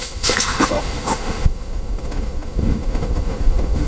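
A bluegill let go by hand into an ice-fishing hole, with splashing and dripping water in the first second and a half, then only a steady low rumble.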